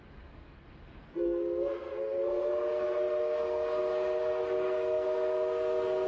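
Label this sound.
steam whistle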